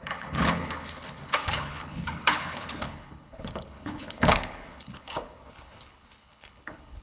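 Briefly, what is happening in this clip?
A bunch of keys jangling, with the clicks and knocks of a door being handled.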